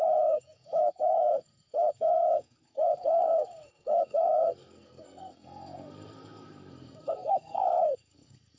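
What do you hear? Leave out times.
Spotted dove cooing.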